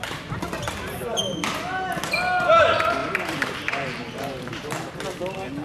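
Badminton doubles rally: sharp cracks of rackets striking the shuttlecock and short squeaks of shoes on the wooden court, with voices in the background. The loudest moment comes about three seconds in.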